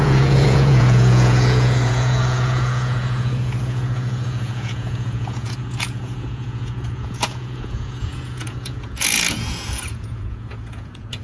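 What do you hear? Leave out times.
Toyota GR Yaris Rally1 car's engine idling steadily during a roadside tyre change, with scattered clicks and knocks of wheel tools and the jack.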